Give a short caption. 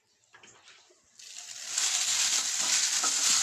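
Sliced potatoes, tomatoes and onions coated in oil and spice powder being stirred in a pan.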